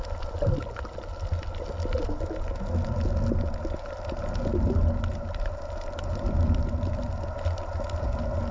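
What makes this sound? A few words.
speargun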